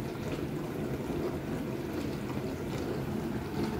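Empty built-in dishwasher running a hot cleaning cycle with vinegar and baking soda: a steady churning of water spraying and sloshing inside the tub, plainly audible because the racks are empty.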